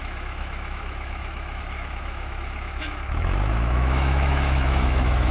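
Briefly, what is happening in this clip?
Tractor diesel engine running under heavy load.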